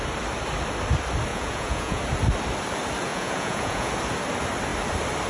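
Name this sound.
river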